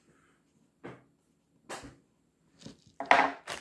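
A few light clicks and knocks as pocketknives are handled and set down, about a second apart. Then, a little over three seconds in, a clear plastic bag crinkles loudly as a hand rummages in it.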